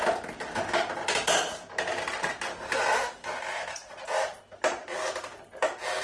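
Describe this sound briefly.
Hand-handling of a refrigerator's plastic fan motor housing: irregular plastic clicks, knocks and scraping as the parts are worked on, with a few sharper knocks along the way.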